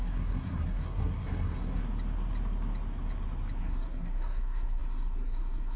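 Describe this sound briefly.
Semi truck's diesel engine running steadily at low speed, heard from inside the cab, as the tractor-trailer is slowly backed up.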